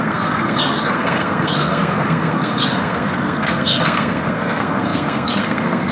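Large dog gnawing and licking a frozen half rabbit in a metal bowl, with a few faint clicks, over a steady outdoor hum. Small birds chirp over and over, a few times a second.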